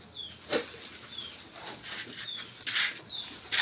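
A small bird chirping about once a second, each chirp a short, high, falling note, over irregular rustles and knocks from handling.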